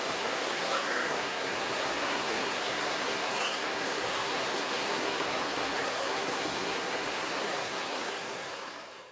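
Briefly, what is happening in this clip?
Steady rush of flowing water.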